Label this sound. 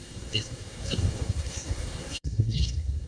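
bird nestlings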